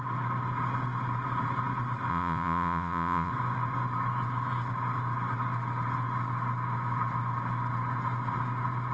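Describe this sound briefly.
The inboard engine of an MB Sports B52 wakesurf boat running at a constant speed, an unchanging drone, mixed with the rush of the wake water behind the stern.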